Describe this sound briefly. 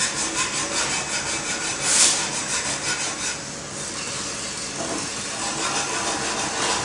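Robotic laser welding cell at work.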